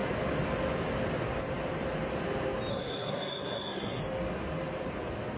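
Subway train moving along the platform with a steady rumble that slowly gets quieter. About two and a half seconds in, the wheels give a brief high squeal lasting about a second and a half.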